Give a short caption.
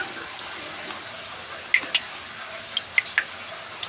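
Water dripping from stalactites in a limestone cave.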